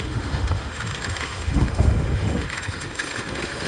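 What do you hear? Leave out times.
Wind buffeting the microphone and low road rumble from a two-wheeler riding fast along a rough dirt track, with no clear engine note.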